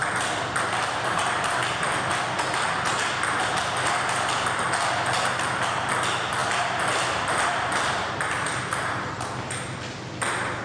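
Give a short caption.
Table tennis balls clicking off bats and tables in quick rallies on more than one table, a busy stream of overlapping pings.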